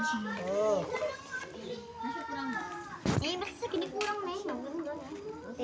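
Children's voices chattering and calling out, with a single sharp clack about three seconds in and a few lighter clicks after it.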